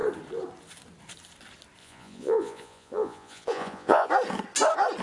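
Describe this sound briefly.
Shepherd dogs barking in quick, repeated barks.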